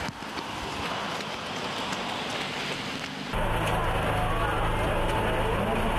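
Rainy outdoor street ambience: a steady hiss of rain and wet pavement. About three and a half seconds in it cuts to a louder stretch with a deep rumble underneath.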